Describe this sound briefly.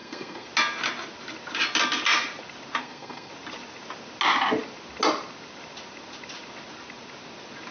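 Scattered light clicks and metallic clinks as a 2.5-inch SATA SSD is handled and fitted flat into a sheet-metal drive bracket.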